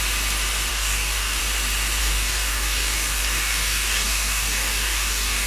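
Steady faint hiss of room tone with a low hum beneath it, unchanging throughout; the hands placing the acrylic make no distinct sound.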